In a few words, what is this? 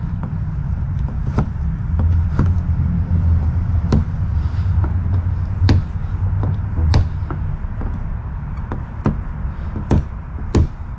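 squeegee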